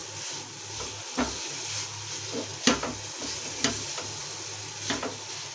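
Wooden spatula stirring a thick coconut and milk-powder barfi mixture in a non-stick pan, with irregular scrapes and knocks against the pan.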